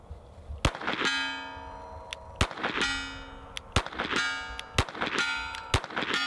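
Five shots from a Glock 44 .22 LR pistol, each answered a moment later by the ringing clang of a steel target plate being hit.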